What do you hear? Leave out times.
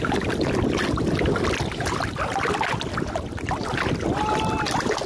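Shallow sea water sloshing and swishing around legs wading through it.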